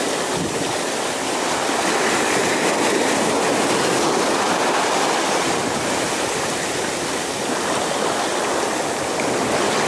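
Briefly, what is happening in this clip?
Sea waves washing in over dark rocks and running back as foaming surf.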